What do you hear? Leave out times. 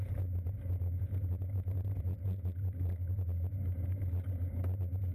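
Loud, steady low rumble of wind buffeting and road vibration picked up by a seat-post-mounted GoPro Hero 2 on a moving bicycle, with cars passing close by.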